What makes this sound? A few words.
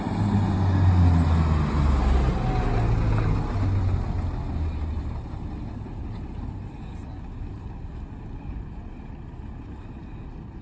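fire engine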